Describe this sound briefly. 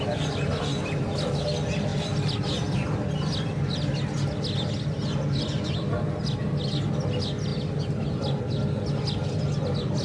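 Small birds chirping over and over, many short high falling chirps, over a steady low hum.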